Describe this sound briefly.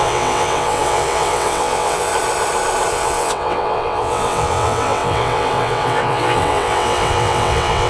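Huina RC excavator's electric drive whining steadily while its metal bucket scrapes through dirt and tips soil into a toy dump truck's plastic bed.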